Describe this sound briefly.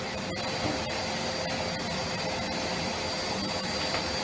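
Cylinder vacuum cleaner running steadily with a constant whine as it is used on a floor, with a few short knocks scattered through.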